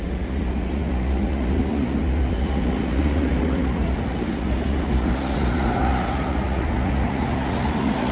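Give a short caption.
Road traffic.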